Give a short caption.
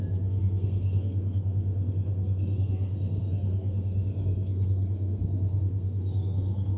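A steady low hum under many short, high bird chirps and calls scattered throughout.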